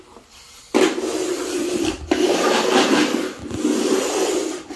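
Toy monster truck's wheels rolling and rubbing across a hardwood floor, pushed hard in about four strokes of roughly a second each, starting about a second in.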